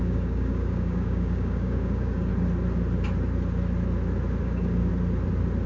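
Steady low mechanical hum over an even background noise, with a faint tick about three seconds in and another near the end.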